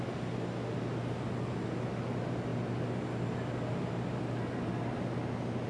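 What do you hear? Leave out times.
Steady, even rushing noise with a low hum underneath, holding level throughout.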